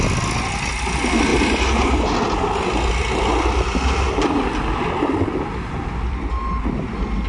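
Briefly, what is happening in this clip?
Diesel engine of a 2001 Case 580 Super M backhoe loader running steadily as the machine drives and turns on gravel.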